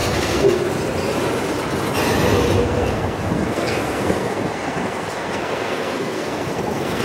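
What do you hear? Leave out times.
Freight train wagons rolling past: a steady rumble and clatter of wheels on the track, with a few brief wheel squeals on the curve.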